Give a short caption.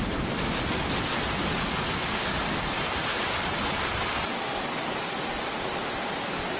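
Heavy typhoon rain hissing steadily.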